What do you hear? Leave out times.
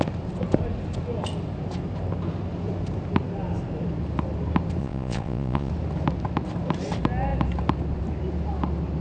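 Tennis serves.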